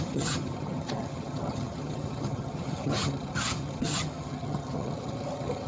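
A hand swishing across a plastic cutting board to spread flour, in a few quick brushes, with soft thuds of bread dough being handled and set down; the loudest thud comes about four seconds in. A steady low hum runs underneath.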